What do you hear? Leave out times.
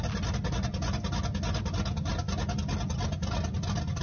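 Blueprint 383 stroker small-block Chevy V8 crate engine running steadily on its first start after installation, an even, unchanging run with no revving up or down.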